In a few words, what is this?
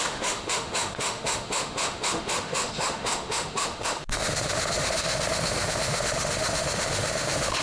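steam engine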